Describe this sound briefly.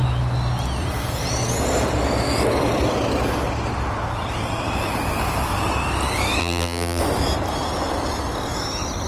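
Twin brushless electric motors of a Tamiya Twin Detonator RC car whining.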